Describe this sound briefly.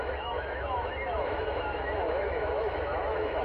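CB radio receiving skip on single-sideband: the voices of several distant stations come through garbled and overlapping under constant static.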